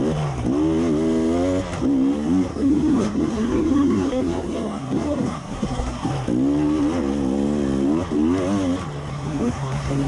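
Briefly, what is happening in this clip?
KTM 300 EXC TPI two-stroke single-cylinder enduro engine being ridden hard, revving up and down continually as the throttle is worked on and off.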